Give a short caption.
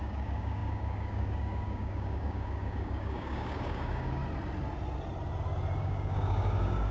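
Heavy diesel semi-truck engine running with a deep, pulsing rumble.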